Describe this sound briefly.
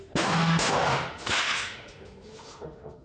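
Rock Island Armory VR80 12-gauge semi-automatic shotgun firing.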